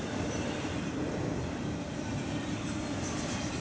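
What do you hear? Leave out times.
GE ES44AC diesel locomotive with a V12 engine approaching, its low engine drone growing steadily louder.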